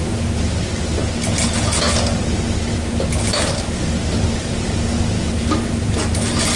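Industrial sewing machine stitching in three short bursts of a few stitches each, over a steady low hum.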